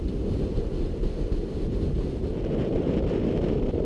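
Wind buffeting the microphone on a moving boat: a steady low rumble.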